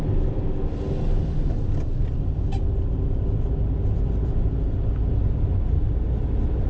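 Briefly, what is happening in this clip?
A Fiat Ducato van's engine and road noise inside the cab while driving, a steady low rumble.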